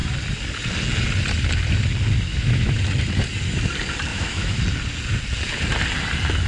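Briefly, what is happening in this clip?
Mountain bike riding fast down a dirt trail: wind buffeting the camera microphone over the rolling of the tyres on dirt and rocks, with scattered clicks and knocks from the bike rattling over the ground.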